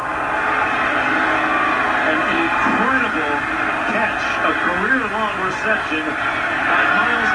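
Football telecast heard through a television's speakers: steady stadium crowd noise with brief snatches of voices over it.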